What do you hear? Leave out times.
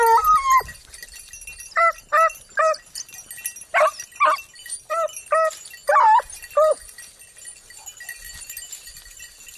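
Scent hounds giving tongue while working a trail: short, high, ringing yelps in quick runs of two or three, with a few drawn-out bays that bend in pitch.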